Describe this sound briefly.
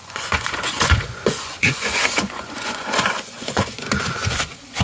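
Cardboard packaging being handled by hand: a box flap opened and cardboard inserts moved and set down.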